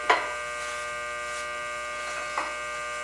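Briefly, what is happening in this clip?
Steel connecting rod clanking against the fixture on a horizontal boring mill table as it is set in place by hand.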